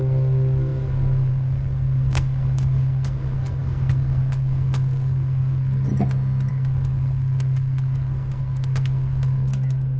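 A loud, steady low drone with scattered faint clicks and crackles over it.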